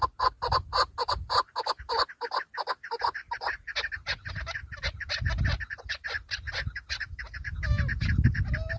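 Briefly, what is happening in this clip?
Chukar partridges calling.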